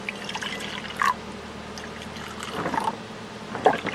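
Coffee poured in a thin stream from a small metal cup into an enamel mug, a faint trickle with a few brief louder splashes.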